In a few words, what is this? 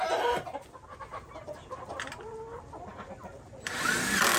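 cordless drill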